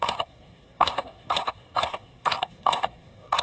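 Footsteps walking at an even pace, about two steps a second, each a short crunch, with a brief pause about half a second in.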